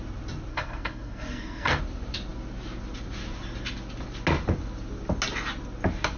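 A few kitchen knocks: one about one and a half seconds in, then a frying pan set down on a wooden countertop, the loudest, followed by lighter clinks of a spoon in the pan.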